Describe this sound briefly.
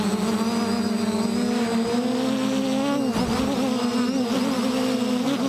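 Quadcopter's brushless motors and propellers buzzing, heard close up from a camera on the frame.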